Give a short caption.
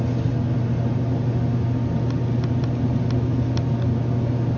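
A steady low mechanical hum, unchanging throughout.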